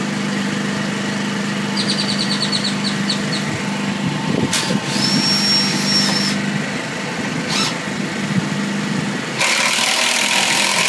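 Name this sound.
power tool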